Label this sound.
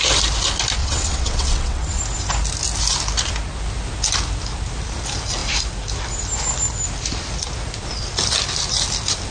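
tinder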